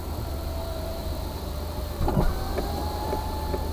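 Car engine idling, heard from inside the stationary car's cabin: a steady low hum with a faint whine that rises slightly in pitch, and a brief louder sound a little past halfway.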